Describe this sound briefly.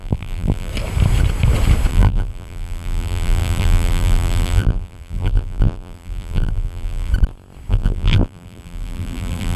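Wind buffeting the microphone: an uneven low rumble that gusts and drops away several times, with a few soft thuds.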